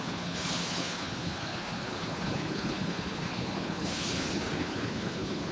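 São Paulo Metro K-fleet train pulling out of the station and running away from the platform: steady rumble and hum with a faint high whine rising slowly as it picks up speed. There are two short hisses, one about half a second in and one about four seconds in.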